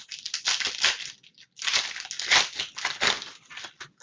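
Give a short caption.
Gold foil wrapper of a trading-card pack being torn open and crumpled by hand: several crinkling bursts with short gaps between them.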